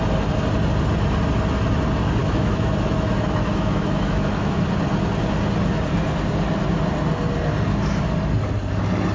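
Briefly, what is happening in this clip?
Bosch WAT28370GB front-loading washing machine in its intermediate spin: the drum and motor run with a steady hum and a faint whine.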